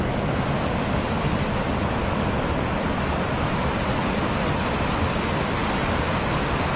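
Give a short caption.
Mountain stream rushing over boulders in small cascades: a loud, steady rush of water.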